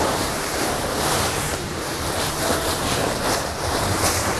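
A large plastic bag of foam beads and epoxy resin kneaded by hand like dough, mixing the resin through the beads for a seat pour: continuous crinkling of the plastic and rustling of the shifting beads.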